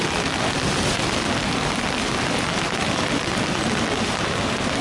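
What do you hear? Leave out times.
Steady rain falling, a continuous hiss with a fine patter of drops.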